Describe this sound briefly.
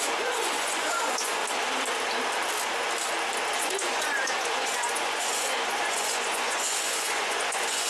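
Shavette with a half blade scraping stubble on the cheek in short strokes: a faint, crisp rasping on and off over a steady hiss.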